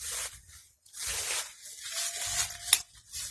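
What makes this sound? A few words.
footsteps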